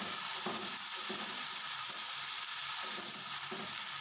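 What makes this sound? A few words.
frying onions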